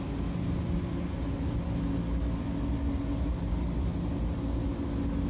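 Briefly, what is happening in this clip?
Steady hum of mechanical-room equipment running, several steady tones over a low rumble.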